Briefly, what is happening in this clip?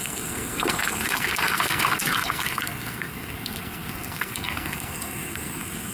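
Water splashing and sloshing at the surface near reeds, in irregular bursts.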